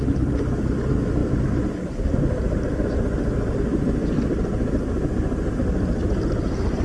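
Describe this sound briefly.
Glastron 1700 runabout's engine droning steadily as the boat approaches across the water.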